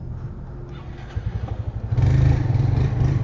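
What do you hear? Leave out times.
Honda CG 160's single-cylinder engine running at low revs.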